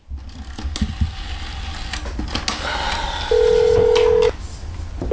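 Rotary telephone in use: clicks and rattles of the handset and dial, over a low hum. Then two steady one-second beeps of the line tone sound from the earpiece, a short gap apart.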